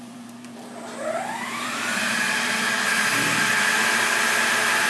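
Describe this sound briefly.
Emco PC Mill 50 bench-top CNC mill running a program.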